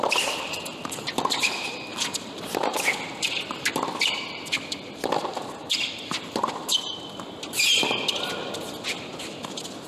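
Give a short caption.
Tennis rally on a hard court.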